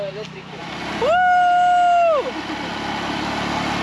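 A person's long, held "woo" cry, gliding up at the start and falling away at the end, followed by the steady engine and wind noise of riding on a small motorcycle.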